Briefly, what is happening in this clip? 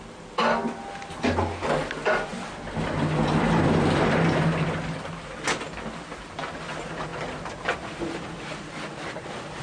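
Elevator sounds from a 1997 KONE Monospace machine-room-less traction lift, heard from inside the car.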